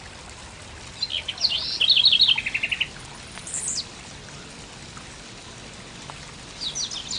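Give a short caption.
Small songbirds calling.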